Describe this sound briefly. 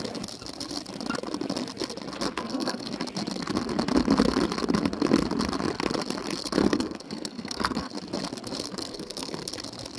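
Cyclo-cross bike clattering and rattling over rough grass and dirt, heard from a camera mounted on the bike: a constant irregular clatter of chain and frame shaking, with tyre noise on the ground.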